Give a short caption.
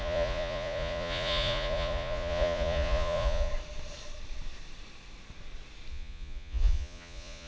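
Wind rushing over an action camera while kitesurfing through surf.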